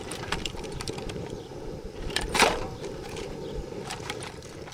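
Steel foothold traps and their chains clinking and rattling against each other and the metal pot as they are pushed down into simmering water, with one louder clank about two and a half seconds in, over a steady hiss.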